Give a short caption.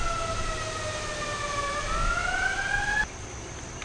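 A siren wailing.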